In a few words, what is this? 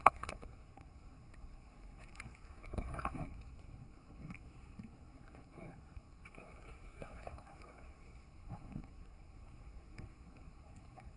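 water splash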